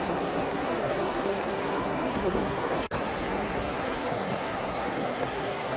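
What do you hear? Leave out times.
Fast-flowing river rushing over rapids: a steady, loud wash of water.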